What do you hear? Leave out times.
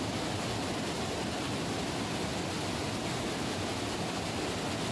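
Fast mountain stream rushing over rocks.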